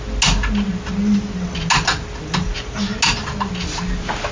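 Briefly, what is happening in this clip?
Irregular sharp clicks and clacks, about a dozen, from hands handling the hard plastic casing of a wireless alarm/doorbell unit and its batteries. A faint steady hum runs underneath.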